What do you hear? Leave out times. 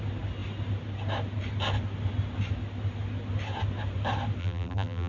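Marker pen writing on ruled paper: faint, irregular strokes and scratches over a low steady hum.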